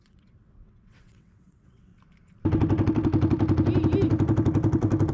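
Small gas boat motor running with a fast, even putter, starting abruptly about two and a half seconds in and cutting off just before the end. Before it, only faint small taps.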